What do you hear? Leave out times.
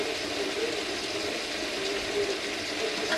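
Kitchen tap water running steadily into a sink as dishes are washed.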